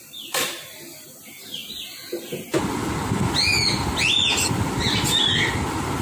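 Small birds chirping repeatedly over a steady background noise that starts suddenly about two and a half seconds in. Before that, a quiet stretch with a single sharp click.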